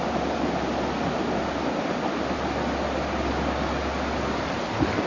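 Steady rush of a small river flowing over stones and gravel.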